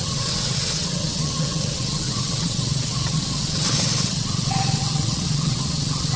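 Outdoor background ambience: a steady low hum with faint short tones scattered through it and a few brief bursts of high hiss.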